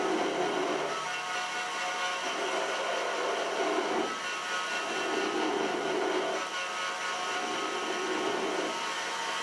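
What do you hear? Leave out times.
Belt grinder running with steel being ground against the belt.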